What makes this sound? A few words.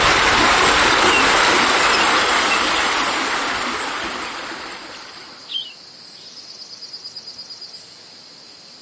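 ambient noise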